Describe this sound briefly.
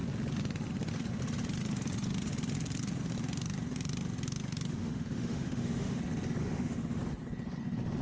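Small single-cylinder minibike engines idling close by, a steady small-engine running sound.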